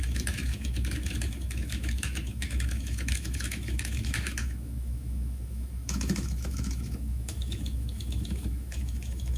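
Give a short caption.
Fast, continuous typing on a custom mechanical keyboard with lubed Gazzew Boba U4 silent tactile switches (62 g springs) in an acrylic Prime Elise case. It is a dense run of muted key clacks, with no spring ping from the donut-dipped springs. Most of the sound comes from the keycaps and case rather than the switches themselves. A steady low hum runs underneath.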